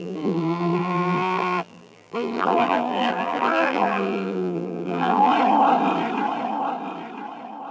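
Growling, roaring animal-like voice calls. One pitched growl lasts about a second and a half. After a brief break, a louder, rougher stretch of growls and roars swells twice and fades toward the end.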